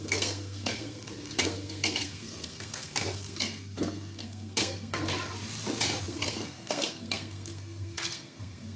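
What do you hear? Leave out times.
Squid rings sizzling in a wok while a metal spatula and perforated skimmer scrape and clatter against the pan as the squid is stirred.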